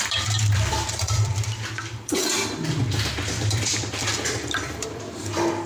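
Pieces of white pomfret being rinsed by hand in water in a metal bowl: water sloshing and splashing, with irregular clinks and knocks against the bowl. The loudest splash comes about two seconds in.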